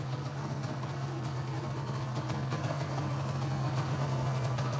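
A motor engine idling steadily with an even hum, growing slightly louder over the few seconds.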